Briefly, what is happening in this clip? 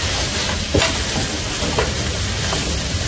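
Sliced mushrooms, green bell pepper and onion sizzling in melted butter in a frying pan. A spoon knocks and scrapes against the pan as the food is stirred.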